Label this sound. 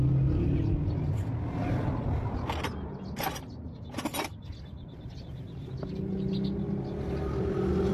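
engine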